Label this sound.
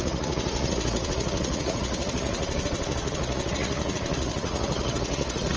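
boat engine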